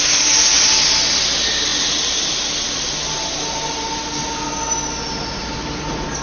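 Stationary Kyoto Municipal Subway Tozai Line train letting out a loud, sudden hiss of compressed air that fades slowly over several seconds. Near the end, the train and platform screen doors close with short knocks.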